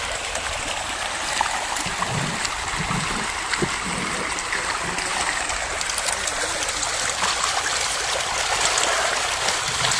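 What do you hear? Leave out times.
Steady splashing and churning of a dense shoal of monosex GIFT tilapia feeding at the pond surface, many fish thrashing at once.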